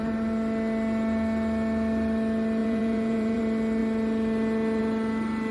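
Hydraulic power unit of a metal baler, electric motor driving the hydraulic pump, running with a steady pitched hum.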